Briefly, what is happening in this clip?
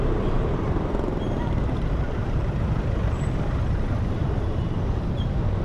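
Steady traffic noise heard from a Kymco Xciting S400i maxi-scooter riding slowly in congested city traffic: the scooter's engine and the vehicles around it, as an even low rumble with a few faint, short high squeaks.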